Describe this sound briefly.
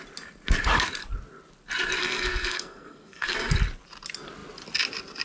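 Handling noise in an ice-fishing shack: rustling, scraping and a dull knock as an angler moves about and works his gear.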